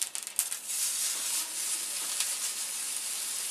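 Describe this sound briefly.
Tomatillos and peppers sizzling as they roast in a hot pan.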